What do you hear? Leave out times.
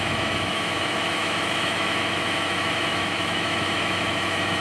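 Military truck's diesel engine idling steadily.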